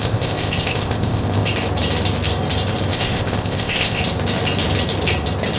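Mustard seeds spluttering in hot coconut oil in a small frying pan: a steady sizzle dotted with many quick crackling pops. The popping seeds are the cue in tempering that the oil is ready for the shallots.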